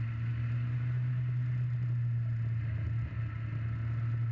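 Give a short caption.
Ariel Atom's engine heard on board from the open cockpit while driving.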